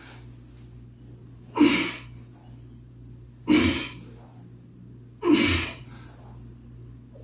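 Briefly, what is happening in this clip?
A man's forceful breathing while squatting a heavy barbell.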